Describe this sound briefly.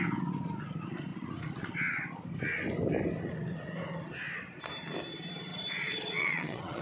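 Outdoor lane ambience with crows cawing and other birds calling at intervals, with voices heard now and then.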